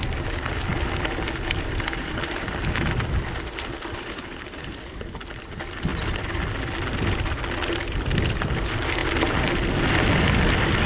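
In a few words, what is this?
bicycle riding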